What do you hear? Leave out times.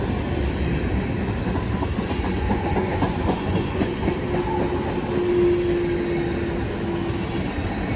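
Freight cars of a long freight train rolling past.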